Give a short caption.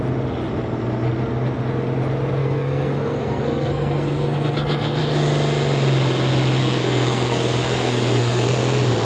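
International Harvester pulling tractor's turbocharged DT466 diesel engine building to full throttle under the load of the sled.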